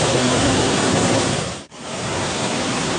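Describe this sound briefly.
Steady, loud rush of white water as a waterfall stream cascades over boulders.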